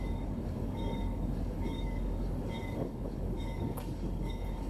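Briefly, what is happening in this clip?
EMD GP38-2 diesel locomotive approaching along the track and growing steadily louder.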